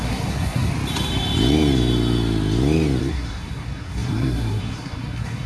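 Triumph Daytona sports bike engine, fitted with an aftermarket Arrow slip-on exhaust, idling and blipped three times, the pitch rising and falling with each rev. A thin, steady high whistle runs through the first two revs.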